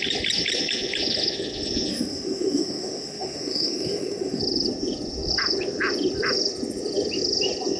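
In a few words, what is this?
lapwing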